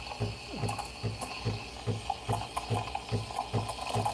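Breville Barista Pro steam wand steaming milk in a stainless pitcher, with milk nearly done: a steady hiss over low pulses about three times a second.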